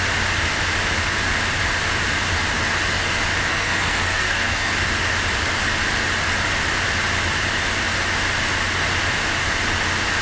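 Steady hiss with a faint low hum underneath: the microphone's noise floor and room tone, with no distinct sound event.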